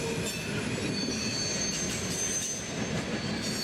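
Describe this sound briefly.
Loaded coal hopper cars of a freight train rolling past: a steady rumble of wheels on rail.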